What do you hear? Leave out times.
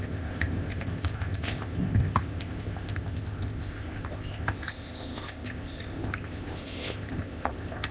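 A magpie bathing in a shallow birdbath: water pouring and splashing off its feathers, with scattered small splashes and taps, over a steady low hum.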